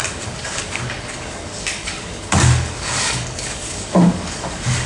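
Handling noise from arranging flowers in a wicker basket on a wooden turntable: a scatter of light knocks and rustles, with two louder knocks a little past the middle.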